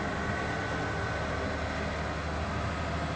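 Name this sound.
motor grader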